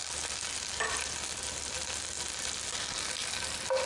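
Oil sizzling and crackling steadily in the hot pan of fried chicken wings, with a couple of short clinks, the sharpest near the end.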